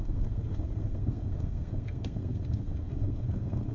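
Wood fire crackling in a fireplace: a steady low rumble of burning with scattered small sharp pops and crackles, one clearer pop a little past two seconds in.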